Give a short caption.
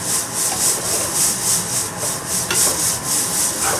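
A steel slotted spatula scraping and stirring curried vegetables around a steel kadhai in steady, rhythmic rasping strokes, with a few sharper clinks of metal on the pan.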